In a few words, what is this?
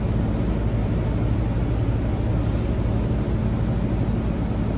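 machinery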